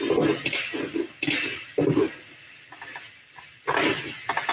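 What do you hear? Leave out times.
Small hard objects being handled and set down on a desk.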